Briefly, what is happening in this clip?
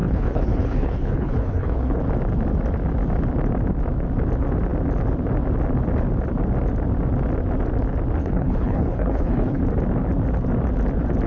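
Wind buffeting the microphone of a camera mounted on a road bike at race speed: a loud, steady roar of noise, with the hiss of tyres on asphalt under it.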